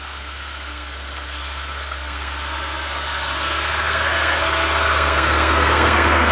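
UAZ Patriot SUV's engine running as it drives up through deep snow toward and past, growing steadily louder as it comes closer.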